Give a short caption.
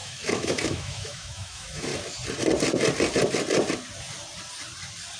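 A steel file rasping across the teeth of a wood hand saw.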